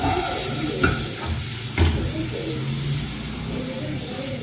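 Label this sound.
hiss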